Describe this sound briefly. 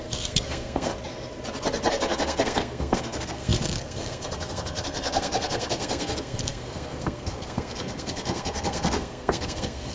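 Colored pencil shading on paper.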